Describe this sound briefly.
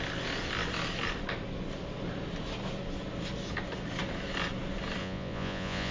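Soft, irregular scrapes and light taps from fresh egg noodles and dough being handled on a kitchen work surface, over a steady low hum.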